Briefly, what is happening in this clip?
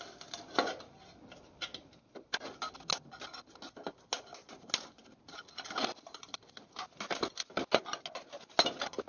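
Hand work on an old street lamp: scraping and rubbing with small metallic clicks and clinks as debris is picked out of the steel-and-glass housing, a metal tool works inside the lamp-socket fitting, and glass panes are handled against the frame.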